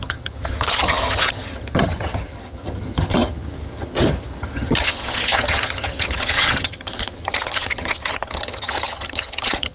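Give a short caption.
Foil-wrapped trading-card packs and their cardboard box being handled and torn open by hand: irregular tearing and crinkling of wrapper with a few short pauses.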